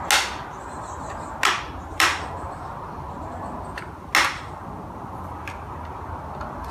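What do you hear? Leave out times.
Sharp clicks and knocks, about ten at irregular intervals, as a screwdriver works on a trim router's base to set the round-over bit shallower after it cut too deep, over a faint steady hum.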